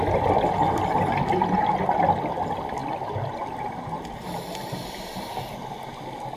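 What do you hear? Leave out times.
Scuba diver breathing through a regulator underwater.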